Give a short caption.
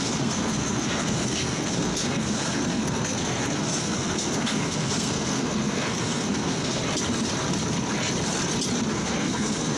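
Early-1900s Van Eecke-Gheysens 'La Fourmi' stationary gas engine running steadily, with a continuous mechanical clatter from its moving parts.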